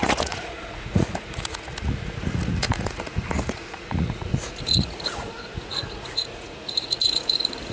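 Beagle puppy mouthing and pawing at the camera: irregular knocks, bumps and rubbing on the microphone. In the second half a faint, high chirping comes and goes.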